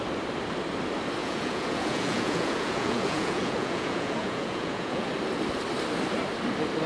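Small sea waves washing steadily onto a shallow shore, a continuous rush of surf with some wind.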